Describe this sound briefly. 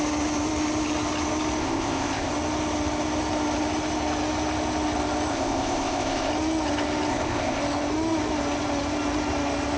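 Small electric motors and gearboxes of radio-controlled construction models, a bulldozer and a dump truck, whining steadily at one pitch as they work in mud. The whine dips briefly a few times.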